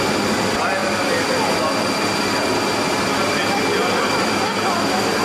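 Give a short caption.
Olive oil mill machinery running with a loud, steady hum over children's chatter.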